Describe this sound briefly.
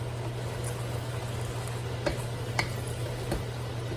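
Vegetables stir-frying in a wok on an induction cooktop: a steady low hum from the cooktop under a faint sizzle.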